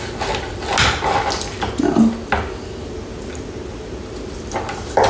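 Chef's knife cutting through a raw chicken breast along the breastbone on a plastic cutting board: faint squishing of skin and meat, with a few sharp clicks about a half, one and a half and two and a half seconds in.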